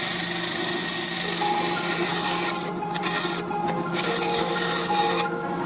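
Benchtop band saw running, its blade cutting through a 3 mm polycarbonate (Lexan) sheet with a steady hum and a rasping hiss. The cutting hiss breaks off briefly a few times as the sheet is fed and turned.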